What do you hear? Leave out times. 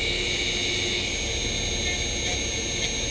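Handheld rotary tool running at a steady high whine, its small grinding bit scratching lightly and unevenly as it is pressed gently against a thin piece to grind it thinner.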